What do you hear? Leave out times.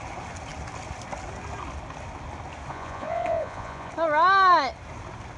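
A few short shouted calls and whoops, about five, each rising and falling in pitch, over a steady wash of water noise as paddleboards are paddled through the water.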